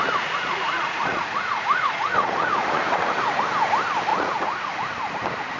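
A siren yelping rapidly up and down in pitch, about three sweeps a second, over a steady rushing background noise; the siren fades out about five seconds in.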